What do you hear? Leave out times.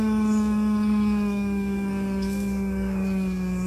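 A human voice humming one long, steady hum on the exhale in bhramari pranayama (bee breath), imitating a buzzing bee.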